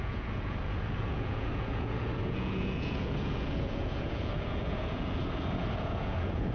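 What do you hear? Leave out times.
Motorcycle engine running under way, with heavy wind and road noise on the microphone.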